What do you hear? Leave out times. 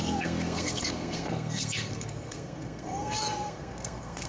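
Macaques squeaking with short high calls.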